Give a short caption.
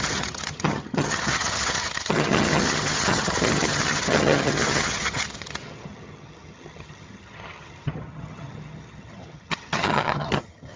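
Consumer firework cake (Pangu Garden Party 1, 150 shots) firing.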